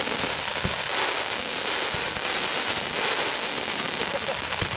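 Fireworks going off: a dense, unbroken crackle of many small pops, with a deeper thump about a second in and another near the end.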